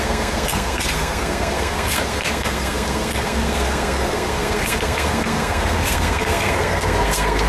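Paper flashcards flicked one by one from the front of a hand-held pack to the back, giving faint, irregular clicks and rustles. A low rumble builds over the last few seconds.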